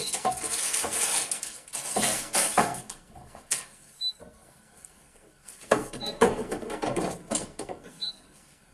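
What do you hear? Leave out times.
Refrigerator shelves, bottles and a carton being handled and set back into an open fridge: a run of irregular plastic and glass clunks, knocks and rattles.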